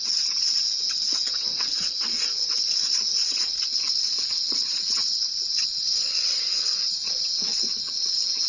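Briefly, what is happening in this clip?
A steady, high-pitched chorus of insects, overlaid with close-up eating sounds: rice and fish mixed and lifted by hand, and chewed with many short wet clicks and smacks.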